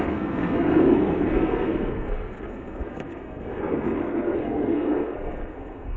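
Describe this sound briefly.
F-35B Lightning jet passing low overhead on its approach to land.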